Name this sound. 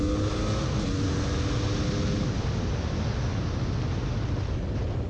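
motorcycle engine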